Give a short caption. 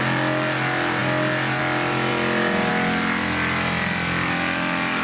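National Detroit double-pad straight-line air sander running, flat-sanding a solid wood tabletop: a loud steady hum over a hiss.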